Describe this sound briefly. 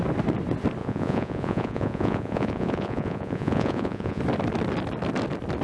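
Wind buffeting the microphone over the steady rumble of a ferry under way, heard on its open car deck; the noise is loud and continuous throughout.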